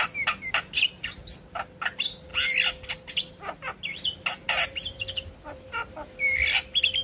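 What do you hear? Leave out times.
Javan myna singing.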